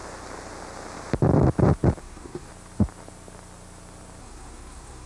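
Hiss and low hum of a 16mm film soundtrack running over blank leader, broken about one and a half seconds in by a quick cluster of three or four loud pops, then a single click near the three-second mark.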